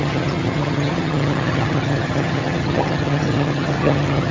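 Aquarium sponge filters bubbling steadily as air rises through their lift tubes, with a faint trickle and a low steady hum beneath.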